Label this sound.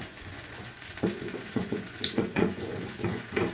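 mixer tap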